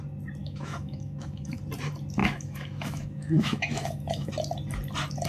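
Wet squelching and slapping of a hand rubbing olive oil into a raw whole chicken in a plastic tub, with a sharp knock about two seconds in.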